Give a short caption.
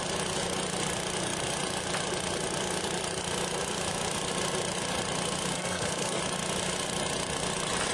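Small engine running steadily at a constant speed, with a rush of air, powering the GutterKeeper's long tube.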